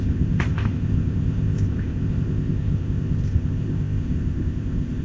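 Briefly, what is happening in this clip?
Steady low rumble heard inside the cabin of a Boeing 787-9 taxiing on its GEnx-1B engines at low thrust.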